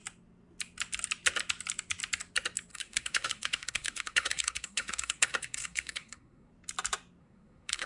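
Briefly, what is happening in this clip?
Two-handed typing on a Langtu G1000 61-key mechanical keyboard.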